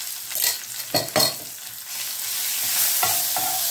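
Wooden spatula stirring and scraping green chilli-ginger paste, curry leaves and cumin in hot oil in a frying pan. There are a few sharp scrapes about a second in, then the sizzle of the frying paste grows louder.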